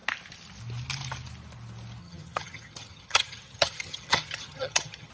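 Rattan weapons striking in SCA armoured combat sparring: sharp cracks of stick on stick and on armour, one early, then a run of about one every half second from around three seconds in. A low steady hum sounds through the first half.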